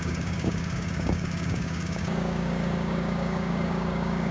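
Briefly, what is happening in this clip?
Engine of a vehicle running steadily at an even speed as it is driven along.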